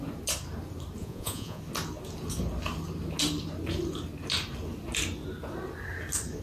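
Eating by hand: chewing with short wet mouth clicks about once a second, and fingers squishing rice and curry on a plate.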